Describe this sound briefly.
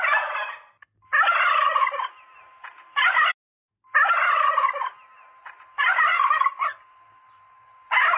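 Domestic turkeys gobbling.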